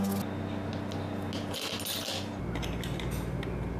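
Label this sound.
sandpaper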